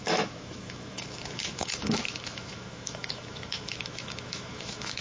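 A trading-card booster pack's foil wrapper being torn open and crinkled: scattered sharp crackles, the loudest just after the start.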